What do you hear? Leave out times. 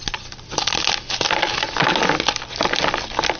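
A block of glitter-coated gym chalk is snapped and crushed by hand.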